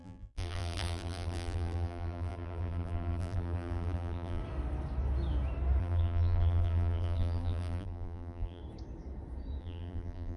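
Summer garden sound after a brief gap: a steady, slightly wavering insect buzz, with small birds chirping high and short from about three and a half seconds in, over a low rumble. The buzz and rumble drop away about seven and a half seconds in, leaving the bird chirps.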